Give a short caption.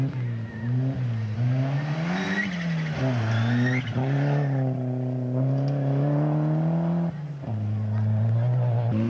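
Rally cars going past one after another at racing speed, their engines revving up and down through gear changes. The sound changes abruptly several times where the recording cuts from one car to the next.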